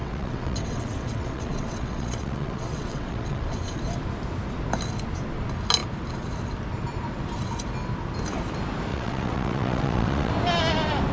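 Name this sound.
ladle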